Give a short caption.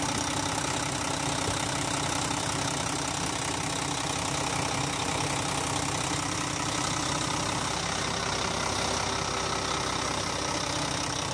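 Volvo semi truck's diesel engine idling steadily, heard up close with the hood open.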